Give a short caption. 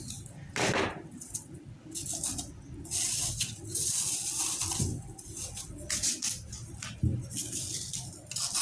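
Knife cutting and scraping through green floral foam in a series of short, noisy strokes.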